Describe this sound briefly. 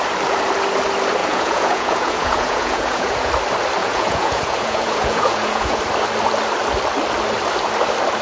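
Steady rush of a shallow river, with water sloshing as a plastic gold pan is dipped and swirled in it.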